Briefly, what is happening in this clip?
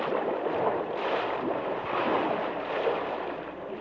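Hippopotamus sounds in water.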